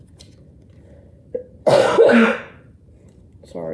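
A woman coughs once, a loud, short, harsh burst about two seconds in.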